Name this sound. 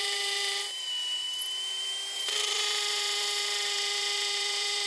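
cordless drill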